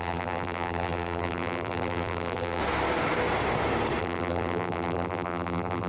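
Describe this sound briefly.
Diesel railcar pulling away.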